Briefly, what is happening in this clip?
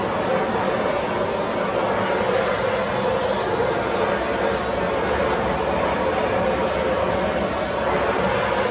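Hose-fed torch flame blowing steadily as it heat-shrinks window tint film onto a car's curved rear glass.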